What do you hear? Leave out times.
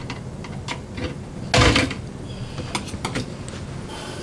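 Mostly quiet handling sounds.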